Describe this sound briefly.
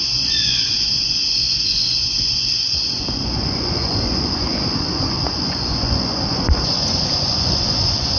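Steady, high-pitched chorus of insects in woodland.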